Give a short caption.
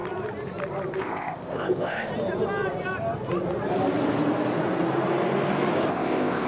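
Race commentary voices over motor-racing sound.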